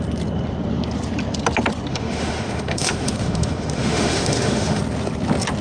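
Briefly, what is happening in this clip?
Steady low rumble of a small river boat, with a handful of sharp knocks scattered through.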